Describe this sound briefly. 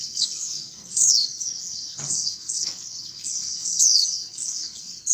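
A flock of white-eyes (pleci) chirping: dense, unbroken high twittering.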